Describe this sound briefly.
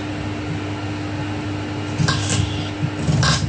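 A kitchen knife slicing carrots on a cutting board.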